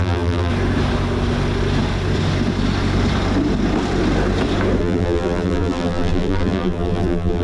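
Class 139 Parry People Mover light railcar running past close by: a steady low engine drone with a rumble that grows louder through the middle and falls away near the end.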